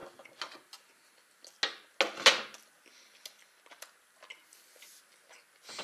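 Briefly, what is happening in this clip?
Close-up chewing and mouth sounds of someone eating a soft baked fish pie: irregular wet smacks and soft crunches.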